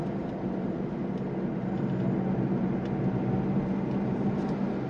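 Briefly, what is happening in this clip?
Inside the cabin of a Mazda2 (Demio), its 1.5-litre diesel engine runs under the steady hum of tyres and road noise while driving on a mountain road.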